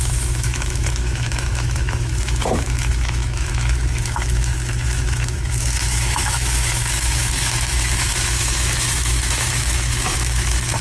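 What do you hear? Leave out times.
Coconut-rice pancake batter sizzling in the cups of a hot khanom krok pan, with a few light clicks, over a steady low hum.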